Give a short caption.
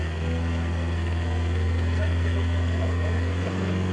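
Engine of an off-road jeep carrying a mobile water filtration unit, running and speeding up as it drives.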